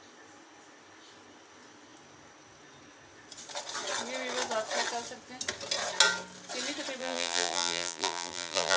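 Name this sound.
spoon stirring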